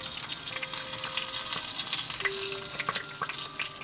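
Fat sizzling and spitting on a pork belly roasting in a glass dish in a hot oven: a dense, steady crackle of many small pops as the rind crisps. It cuts off suddenly near the end.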